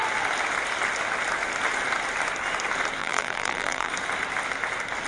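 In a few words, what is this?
applause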